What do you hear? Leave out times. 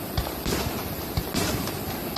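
Fireworks display.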